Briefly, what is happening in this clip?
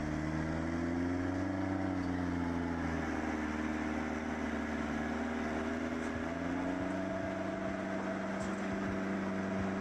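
Diesel engines of a crawler loader and a loaded dump truck running steadily while the loader pushes the truck uphill.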